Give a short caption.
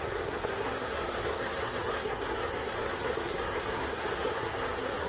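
Toyota Land Cruiser FJ80's engine idling steadily.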